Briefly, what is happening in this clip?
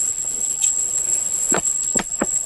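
A wooden stick digging and prodding into forest soil and leaf litter: irregular scrapes and knocks.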